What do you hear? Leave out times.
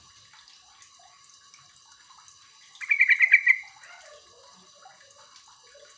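Yellow-vented bulbul (trucukan) calling.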